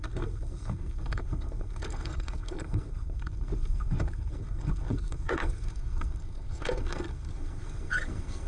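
Steady low rumble of wind and water around a bass boat, with scattered knocks and clicks as an underwater camera's cable is handled and fed over the side; the two loudest knocks come about five and seven seconds in.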